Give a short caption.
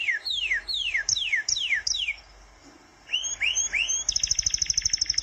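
Birds chirping and singing. Rapid high trills give way to a run of whistled notes that each slide down in pitch.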